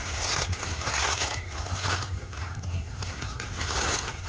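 Plastic courier mailer and clear plastic inner bag crinkling and rustling in the hands as a parcel is opened, in irregular bursts that ease off about halfway and pick up again near the end.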